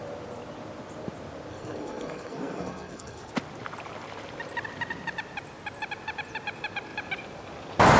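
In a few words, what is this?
bird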